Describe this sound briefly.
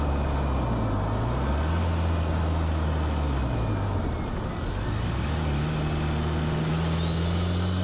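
Turbocharged 2.4-litre four-cylinder car engine under acceleration: the revs climb and drop several times through gear changes, over a high whistle that sweeps up and down.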